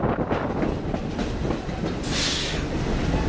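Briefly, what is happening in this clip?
New York City subway train running through a tunnel, heard from a camera mounted outside the car: a steady loud rumble of wheels on rail with a few sharp clacks and a faint high wheel squeal.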